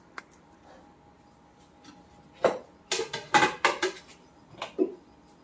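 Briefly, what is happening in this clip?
Aluminium pressure cooker being opened and handled: a series of irregular metal clanks and knocks, some ringing briefly.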